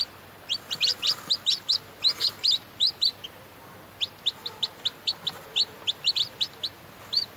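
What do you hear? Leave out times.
Newly hatched chicken chicks peeping: quick runs of short, high-pitched peeps.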